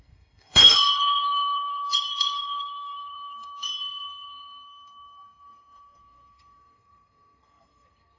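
Small hanging metal bell struck once hard about half a second in, then three lighter strikes. Its clear ring fades slowly over several seconds.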